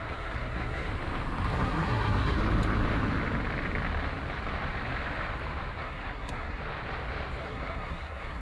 Dabu, Baozhong Township - Firecrackers and fireworks
Firecrackers and fireworks, sound of birds, Helicopter, Traffic sound
Baozhong Township, Yunlin County, Taiwan, 1 March 2017, 15:26